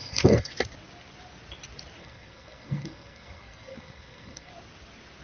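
Pokémon booster pack wrapper crinkling as it is torn open in the first second, then near silence with a few faint clicks from cards being handled.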